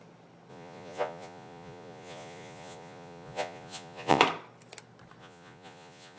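Handling of cardstock and a small adhesive applicator on a craft table: scattered light clicks and taps, with a louder paper rustle and clatter about four seconds in.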